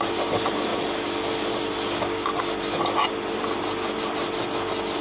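Oil-soaked cotton pad rubbed back and forth over a light fixture's base, scrubbing off price-tag glue. Faint scratchy strokes that quicken to about five or six a second in the second half, after a sharp click at the very start.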